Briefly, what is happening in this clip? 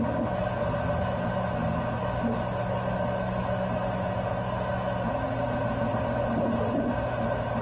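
BIBO Touch X dual-extruder 3D printer printing. Its stepper motors sing in short pitched notes that step up and down as the print head moves.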